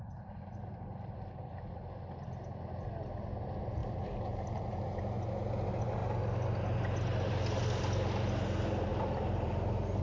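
A motor vehicle's engine running with a steady low hum, growing steadily louder as it comes closer over several seconds, then cutting off sharply.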